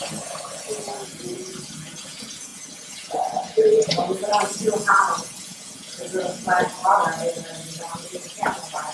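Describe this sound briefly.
Kitchen faucet running into a stainless steel sink while a silicone ice cube tray is rinsed under the stream.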